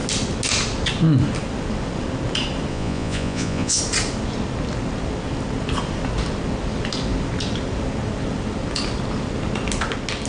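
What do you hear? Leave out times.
Steamed red king crab shell being cracked and snapped apart by hand: scattered sharp cracks and clicks.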